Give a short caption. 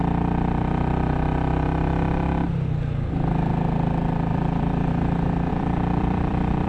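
Royal Enfield Classic 500's single-cylinder engine and exhaust under way, accelerating. The pitch climbs in each gear and breaks off briefly at each of several gear changes.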